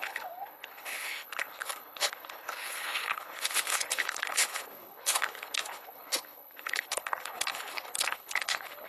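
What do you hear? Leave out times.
Close-up handling sounds of green masking tape being pulled, torn and laid on a tile floor: a busy string of sharp clicks, rips and scrapes.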